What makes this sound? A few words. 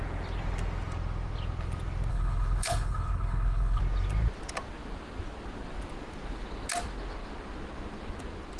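camera shutter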